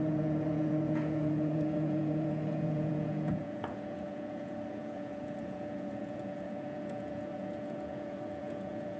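CNC router's stepper-driven axes whining steadily as the machine moves the probe through a probing cycle at a faster feed rate. The motor tone cuts off about a third of the way in, a single sharp click follows, and a steadier, quieter machine hum carries on.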